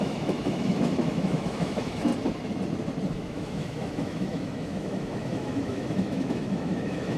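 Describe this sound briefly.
Freight train rolling past close by, its wheels clattering steadily over the rails.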